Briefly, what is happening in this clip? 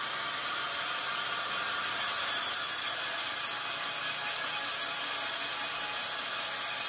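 Homemade bandsaw mill running and sawing through a coconut-wood beam: steady sawing noise from the blade with the machine's drive behind it. The level steps up and down several times as the cut goes on.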